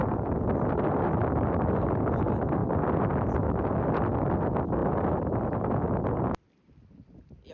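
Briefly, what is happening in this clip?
Strong wind buffeting a phone's microphone on an open shoreline.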